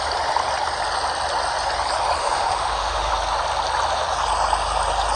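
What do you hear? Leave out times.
Flowing water running steadily, an even rushing hiss with a low rumble beneath that swells and eases in stretches.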